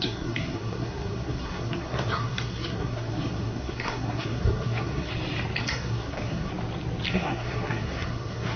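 A person chewing and biting into tacos close to the microphone, with many small, irregular mouth clicks. A low steady hum runs underneath.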